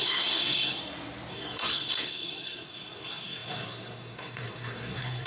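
Raw peanuts tipped from a plate into hot oil in a kadai, rushing in and sizzling as they start to fry. Sharp metal clinks follow about one and a half seconds in and again near the end, under a steady faint sizzle.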